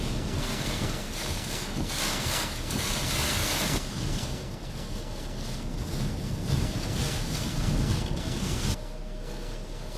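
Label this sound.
wind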